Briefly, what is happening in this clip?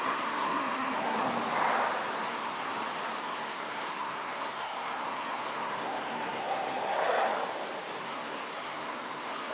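Steady rush of water spilling over a low concrete weir, with four brief louder swells.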